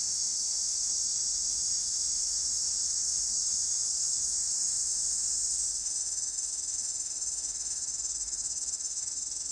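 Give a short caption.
A cicada shrilling loudly.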